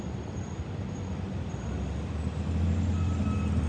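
2003 New Flyer C40LFR CNG transit bus driving by, its natural-gas engine running with a low steady hum that grows louder about two and a half seconds in as the bus draws near.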